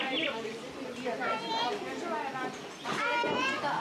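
Several people talking, with a louder, high-pitched voice about three seconds in.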